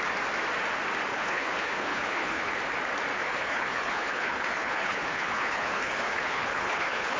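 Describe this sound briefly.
Large audience applauding steadily in a reverberant cathedral, a dense unbroken clapping.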